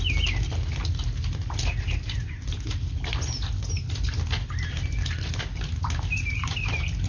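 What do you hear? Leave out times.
Light rain pattering and dripping on twigs and leaf litter, with small birds singing in short, scattered phrases.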